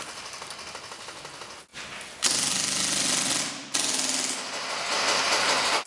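Airsoft MAC-11 submachine gun firing on full auto: two long rattling bursts, the first starting nearly two and a half seconds in and the second following almost at once, each lasting about one to two seconds.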